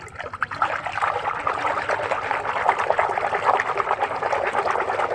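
Hands splashing and swishing soapy water in a basin: a dense, crackly splashing that starts just after the beginning and stops abruptly near the end.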